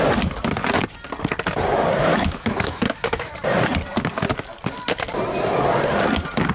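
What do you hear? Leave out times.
Skateboard rolling on rough asphalt and grinding a concrete ledge, with many sharp clacks from the tail popping, the trucks hitting the ledge and the board landing, over repeated frontside Smith grind attempts.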